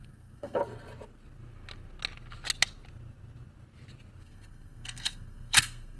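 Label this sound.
target carrier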